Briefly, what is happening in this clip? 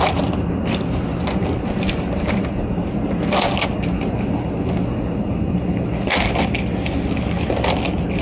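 Black polyethylene tubing being uncoiled and laid out in loops by hand: scattered plastic clicks and crackles.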